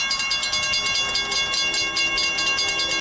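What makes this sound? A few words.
crossing bell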